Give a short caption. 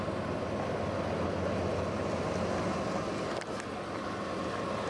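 Heavy semi-truck diesel engine idling steadily.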